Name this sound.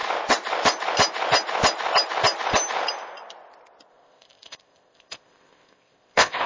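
pistol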